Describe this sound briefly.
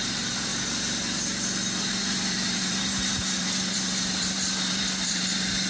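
Dental surgical suction hissing steadily at the patient's mouth, over a low hum and thin high-pitched whine of clinic equipment.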